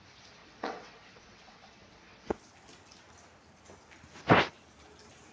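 Light rain, faint and steady, with a few separate drips or taps: a soft one about half a second in, a sharp click partway through, and a louder short one near the end.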